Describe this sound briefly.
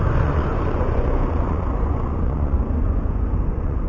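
Buses running and moving around a bus station, a steady engine rumble of traffic.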